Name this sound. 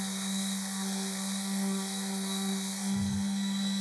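orbital sander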